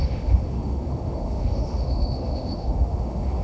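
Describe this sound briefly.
Shallow spring-fed stream trickling over mud and stones as a soft, steady low rush.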